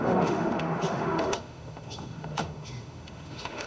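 A plastic trim removal tool prying a plastic cover off a steering wheel: a scraping, rubbing sound for about a second and a half, then a single sharp click as the clip lets go.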